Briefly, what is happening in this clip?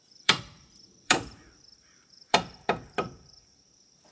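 Hammer driving a nail into a wooden framing board.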